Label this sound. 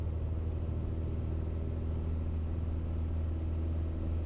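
airplane engine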